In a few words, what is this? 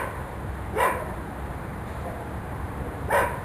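dog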